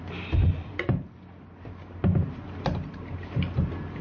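A string of knocks and clanks as an electric unicycle hub motor is forced out of its metal rim by standing on it, working against the pull of the motor's strong magnets; the loudest clank comes near the end.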